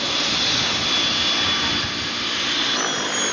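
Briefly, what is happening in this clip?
News helicopter running as a steady noise.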